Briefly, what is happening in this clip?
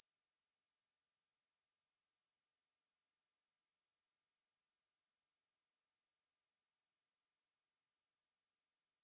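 A steady 7115 Hz sine-wave test tone: a single pure high-pitched tone held at constant level, with no other sound.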